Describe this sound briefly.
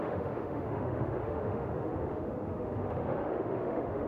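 Steady wind rumble on the microphone, mixed with the noise of a moving vehicle travelling along the road.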